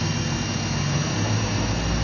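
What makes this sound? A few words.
RC helicopter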